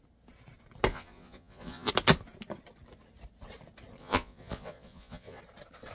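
Cardboard mailing box being cut open with scissors and its flaps pulled apart: scattered sharp clicks and crackles of scissors, tape and cardboard, the loudest in a quick cluster about two seconds in.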